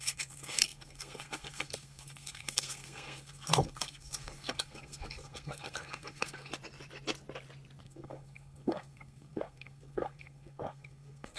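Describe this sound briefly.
Close-miked eating sounds: a person crunching and chewing food.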